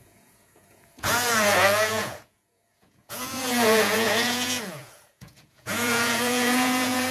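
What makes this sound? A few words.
stick blender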